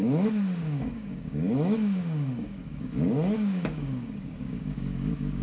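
2009 Kawasaki ZX-6R inline-four breathing through a Yoshimura RS5 carbon slip-on with its baffle removed, blipped three times, each rev rising sharply and dropping back. It settles to a steady idle about three and a half seconds in.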